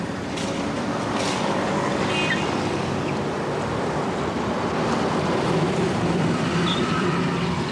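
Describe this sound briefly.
City street traffic: cars running and passing.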